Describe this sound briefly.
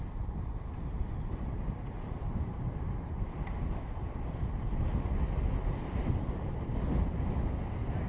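Wind buffeting the microphone of a helmet-mounted camera on a road bike at riding speed.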